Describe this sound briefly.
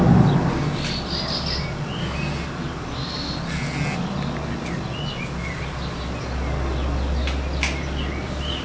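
Birds chirping in short, high calls scattered throughout, over faint outdoor ambience.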